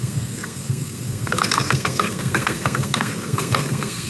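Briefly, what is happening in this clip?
Rain falling steadily on a tent, with scattered clinks and knocks from gear being handled.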